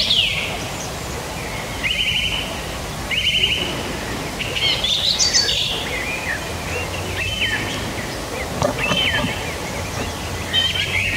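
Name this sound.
songbird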